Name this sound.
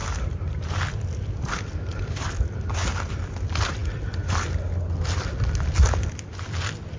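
footsteps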